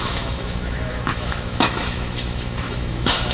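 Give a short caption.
Tennis rally.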